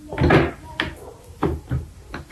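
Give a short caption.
Magnetic drill, its magnet switched off, being shifted and lined up on a steel tabletop: scattered scrapes, clicks and metal knocks.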